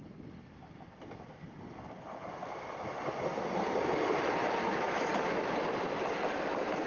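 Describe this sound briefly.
Class 158 diesel multiple unit passing.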